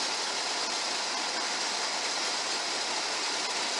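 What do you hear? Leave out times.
Pontiac Firebird's carbureted engine idling steadily under a strong, even hiss.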